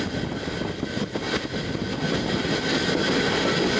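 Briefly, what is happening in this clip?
Double-headed steam train of two small tank engines, SECR P class 323 Bluebell and Terrier 55 Stepney, running along the line, heard from close to the locomotive.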